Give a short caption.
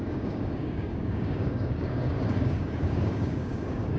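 Freight train cars rolling steadily past, wheels rumbling and clattering on the rails, with high-pitched wheel squeal coming and going.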